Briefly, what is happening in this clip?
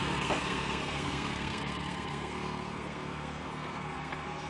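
A small motor scooter passing close by.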